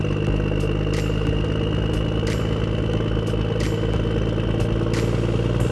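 Radio-controlled toy John Deere tractor driving and pulling a loaded low-loader trailer: a steady engine-like hum with a thin high whine that rises slightly in pitch, and scattered sharp clicks.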